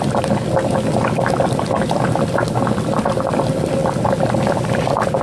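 Pot of whole chicken and ginseng broth at a rolling boil: steady bubbling with many irregular small pops.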